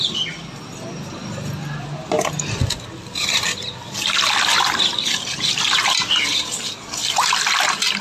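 A hand swishing and rinsing bay leaves in water in a metal pot: splashing that comes in bursts from a little past three seconds in, after a single sharp knock.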